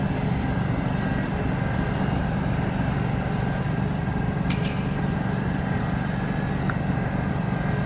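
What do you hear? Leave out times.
Inland motor tanker's diesel engine running with a steady low drone as the vessel sails past, over a constant rush of noise.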